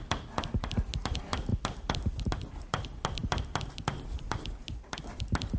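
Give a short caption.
Chalk writing on a blackboard: a quick, uneven run of sharp taps as each stroke of the chalk lands.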